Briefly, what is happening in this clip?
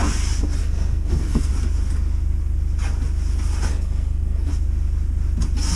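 Cardboard boxes being handled and packed: rustling and a scatter of light knocks.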